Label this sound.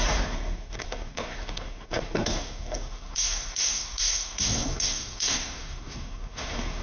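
gas stove igniter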